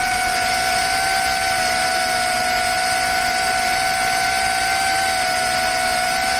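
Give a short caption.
Rekon 5 FPV quadcopter (6S build) in flight, its brushless motors and propellers giving a steady high whine over a rushing hiss.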